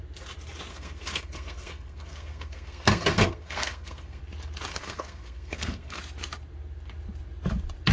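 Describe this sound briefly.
A spatula knocking and scraping against a plastic bowl as boiled mashed pumpkin is mixed with flour into dough.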